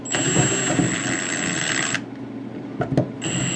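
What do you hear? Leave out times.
Power drill boring an auger bit into a laminate countertop, its motor whining and shifting in pitch as the bit bites into the wood core.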